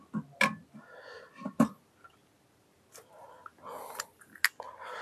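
Spinning fishing reel being handled as its spool is swapped: about half a dozen sharp plastic-and-metal clicks at irregular intervals, with light rustling between them.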